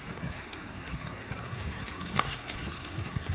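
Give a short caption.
Kittens licking and lapping at a chocolate-coated ice cream bar: a run of small, irregular wet smacking clicks, with low uneven bumping underneath.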